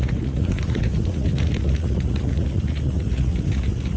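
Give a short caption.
Wood campfire crackling with many small, quick pops over a low rumble.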